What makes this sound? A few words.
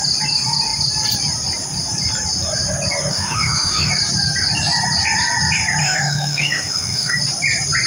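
rooster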